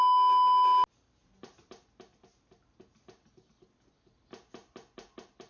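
Loud, steady test-tone beep of the kind laid over TV colour bars, lasting about a second and cutting off suddenly. Then a run of faint light taps, about four a second, coming quicker near the end.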